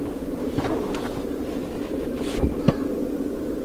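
A faint steady low hum made of a few held tones, with a few light clicks and rustles.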